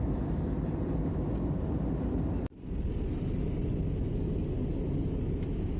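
Steady low rush of engine and airflow noise inside a jet airliner's cabin in flight, cutting out for an instant a little before halfway.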